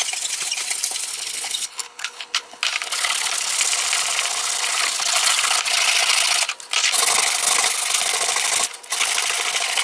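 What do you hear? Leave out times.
Hand sanding the painted sheet-steel body of a tool box with 240-grit sandpaper: a steady hissy scratching of paper rubbing over paint and metal, stopping and starting abruptly several times.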